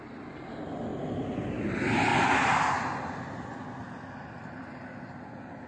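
A minibus driving past on a tarmac road: the engine and tyre noise swells, peaks about two and a half seconds in, then fades as it drives away.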